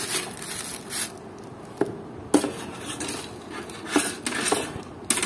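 Wire-mesh barbecue grill basket being handled, its metal wires clinking and rattling in a string of light, irregular clicks, with some rustling between them.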